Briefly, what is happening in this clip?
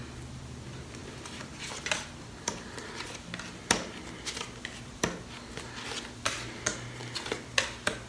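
Tarot cards being handled at a table.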